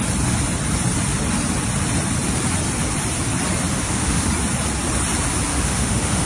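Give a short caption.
Muddy flash-flood water rushing down a rocky channel: a loud, steady rush of water with a heavy low rumble.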